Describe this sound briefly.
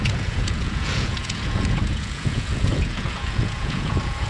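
Wind buffeting a moving microphone: a steady, gusting low rumble, with a few faint ticks.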